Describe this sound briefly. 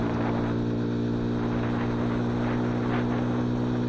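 Dayun Flasher 200 motorcycle engine running under way at cruising speed, heard from the rider's seat.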